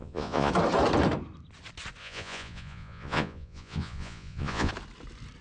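Curbside junk being handled and loaded: a loud knock at the start, a stretch of rustling and scraping about half a second in, then a few separate thuds and knocks.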